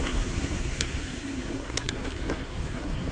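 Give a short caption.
Mountain bike riding down a dirt and rock trail: tyres rolling over the dirt, wind buffeting the microphone, and scattered knocks and clicks from the bike as it hits bumps.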